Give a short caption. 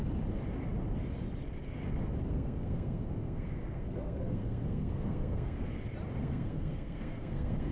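Wind from the paraglider's airspeed buffeting the action-camera microphone: a loud, steady low rumble that swells a little now and then.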